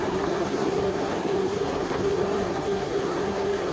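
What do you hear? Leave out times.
Jiangdong 8 hp single-cylinder diesel engine running steadily, belt-driving a coffee grinding mill as it processes dry coffee beans.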